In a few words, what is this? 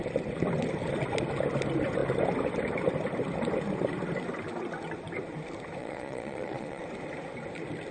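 scuba bubbles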